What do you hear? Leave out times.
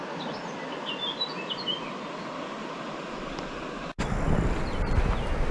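Steady rush of a shallow river.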